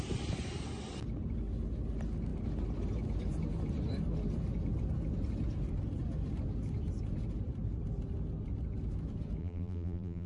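Steady low rumble of a jet airliner heard from inside the cabin as it rolls along the runway, starting at a cut about half a second in; before that, a moment of outdoor noise on the airport apron.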